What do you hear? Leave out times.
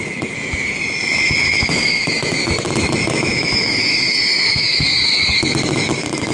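Aerial fireworks display: a continuous run of bangs and crackling bursts.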